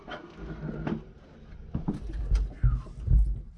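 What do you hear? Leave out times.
Irregular knocks, clunks and low thumps of work and movement in a cramped attic around an old air handler, with rubbing and scraping between them.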